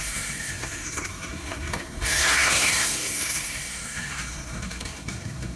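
A handheld electric power tool triggered in a short burst about one and a half seconds in, its motor whining up sharply and then coasting down with a steadily falling whine. At the start, the motor from an earlier burst is still winding down the same way.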